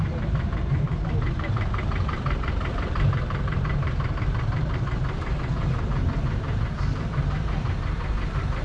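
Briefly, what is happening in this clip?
A steadily running engine with a low hum and a fast, even beat, under crowd voices.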